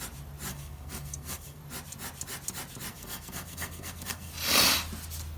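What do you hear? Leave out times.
Fine-tip pen hatching on paper: a quick run of short scratchy strokes laying down layers of lines.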